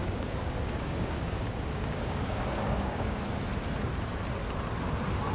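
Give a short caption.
Steady rain with a low rumble of city traffic underneath.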